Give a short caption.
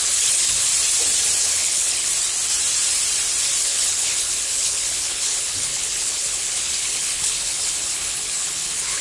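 Chopped red onion sizzling steadily in hot oil in a wok over a gas burner. The sizzle starts as the onion goes in and keeps on while it is stirred with a spatula, with a few sharp knocks of the spatula on the pan.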